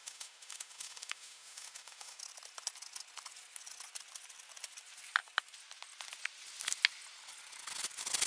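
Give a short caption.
A hatchet carving a wooden staff head on a chopping block: many small crisp cuts and shaving scrapes of the blade in the wood, irregular and quick.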